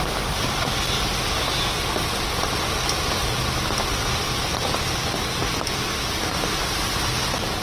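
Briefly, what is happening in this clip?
Steady rain falling on a waterlogged road, with scattered sharp drop hits close by and car tyres swishing through the standing water.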